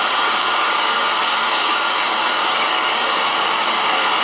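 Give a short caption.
Steady hiss of a handheld gas torch flame blowing into a ceramic melting dish, melting down recovered silver. The sound holds even throughout.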